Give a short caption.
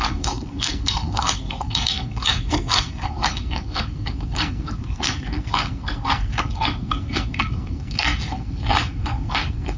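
Close-up crunchy chewing and biting of raw vegetables and greens dipped in papaya-salad dressing, a dense run of crisp crunches with a few louder bites.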